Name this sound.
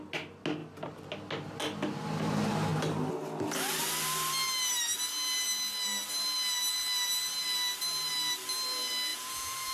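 router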